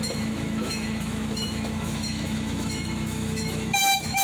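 A miniature amusement-park train ride running along its track with a steady hum and rumble, then sounding two short horn toots close together near the end.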